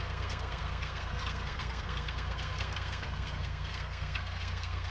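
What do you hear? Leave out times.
Valmet 359D tractor's three-cylinder diesel engine running steadily under load while pulling a seed drill across a field.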